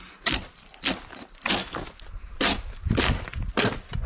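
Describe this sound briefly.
Irregular wooden knocks and clunks from heavy milled pine lumber being handled and positioned, with stretches of scraping and rubbing between them.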